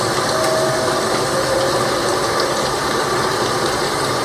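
Steady rain falling, an even unbroken patter with no thunder.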